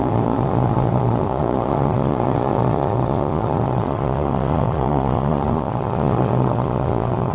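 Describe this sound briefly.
Small tiller-steered outboard motor running steadily under way, pushing a small fishing boat along at speed, with water rushing along the hull.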